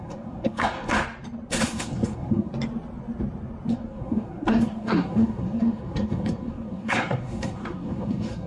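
Chopsticks and a small ladle clicking and scraping against a bowl and the rim of an electric hot pot while food is fished out of the broth: irregular sharp clicks, a few louder ones, over a faint steady hum.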